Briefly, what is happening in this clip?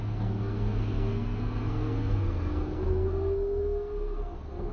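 Detroit Diesel Series 40 engine of a 2001 New Flyer D40LF transit bus idling.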